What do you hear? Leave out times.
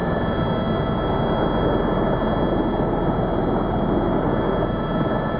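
Eurocopter EC130 Ecostar helicopter's turbine engine and rotor heard from inside the cabin, running steadily: a constant mix of rotor and engine noise with several steady high whines over it.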